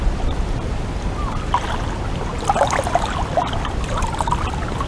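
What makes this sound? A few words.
water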